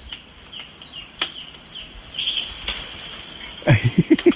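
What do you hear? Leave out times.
Scattered bird chirps over a steady high insect drone.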